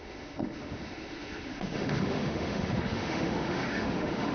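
Fireworks going off: two sharp bangs about a second apart, then a continuous crackle of bursting shells with a few faint whistles.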